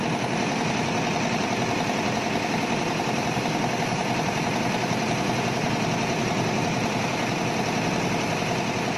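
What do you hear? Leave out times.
Multi-needle computerized embroidery machine stitching steadily, a fast even run of needle strokes.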